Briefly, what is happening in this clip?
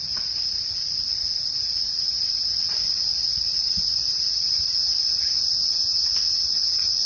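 A spliced run of nature ambience. It opens with a steady, high insect drone.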